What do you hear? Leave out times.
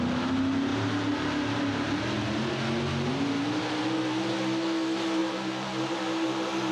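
Modified 4x4 pulling truck's big-block V8 at full throttle pulling the weight sled.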